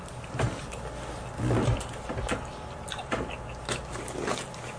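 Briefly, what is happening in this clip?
A person biting and chewing pepperoni pizza close to the microphone.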